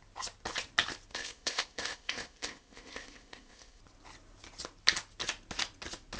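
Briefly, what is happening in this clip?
A deck of oracle cards shuffled by hand.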